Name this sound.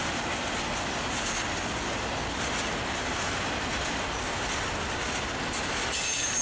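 freight train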